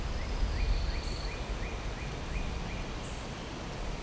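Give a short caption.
Outdoor ambience with a bird calling.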